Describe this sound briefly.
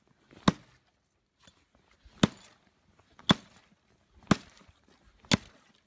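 Hatchet chopping into a tree trunk.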